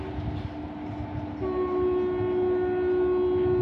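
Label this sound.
train horn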